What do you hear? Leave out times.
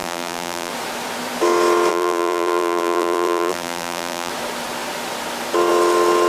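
Small stepping motor fitted inside a TOMIX N-gauge electric turnout, giving a steady whine while it slowly throws the points.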